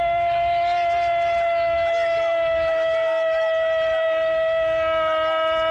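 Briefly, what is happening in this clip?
Radio football commentator's goal cry.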